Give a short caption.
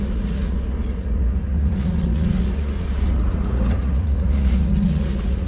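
Refuse truck's diesel engine running steadily, heard from inside the cab.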